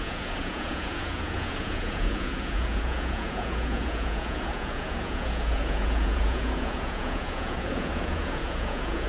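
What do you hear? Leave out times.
Steady rain falling, a constant even hiss.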